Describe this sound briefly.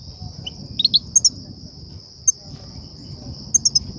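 European goldfinch calls.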